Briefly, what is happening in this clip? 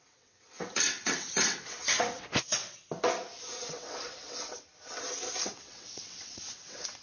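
Plastic baby walker and a toy cricket bat clattering and knocking on a tiled floor.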